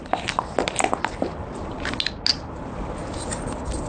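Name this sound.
squeeze tube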